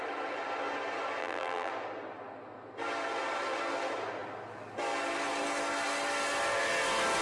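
Locomotive air horn blowing at a grade crossing in separate chord blasts. One blast fades out about two seconds in, another starts suddenly at three seconds, and a third starts at five seconds and is held, getting louder as the train nears.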